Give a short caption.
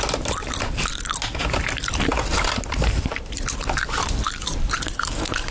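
Gum being chewed right at the microphone: a dense, uneven run of quick mouth clicks.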